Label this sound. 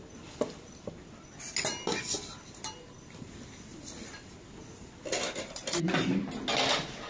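spoon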